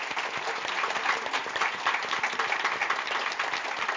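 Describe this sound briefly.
Audience applauding, breaking out suddenly.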